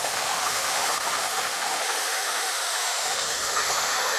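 Raw minced mutton (keema) sizzling steadily in hot oil with fried onions as it is stirred with a wooden spatula in an open steel pressure cooker; the raw mince has just gone into the hot oil to be browned.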